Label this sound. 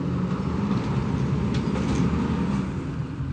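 garbage truck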